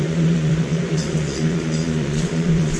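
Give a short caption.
A steady low machine hum.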